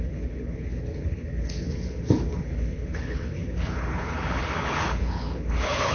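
A person blowing puffs of breath from close range onto wet acrylic paint to push it across the canvas: a soft hiss building over the second half, then a stronger puff near the end. A small click about two seconds in.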